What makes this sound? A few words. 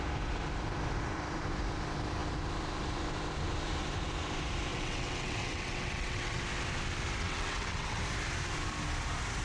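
vehicle engine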